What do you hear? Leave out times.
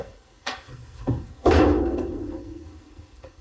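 Goat hooves clicking and scraping on stacked tyres.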